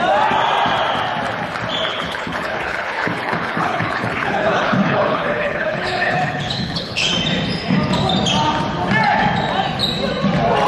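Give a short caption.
Floorball play on an indoor court, ringing through a large hall: repeated knocks of sticks and the plastic ball, shoe squeaks on the floor, and players shouting.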